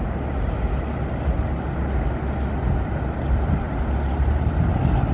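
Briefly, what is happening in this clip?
Cummins NTC400 six-cylinder diesel of a 1984 Peterbilt 359 semi truck running steadily.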